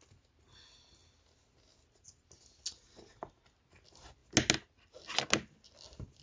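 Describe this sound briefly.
Hands handling a leather-laced Louis Vuitton monogram canvas handbag: leather lace and coated canvas rubbing and scraping in a few short rasps.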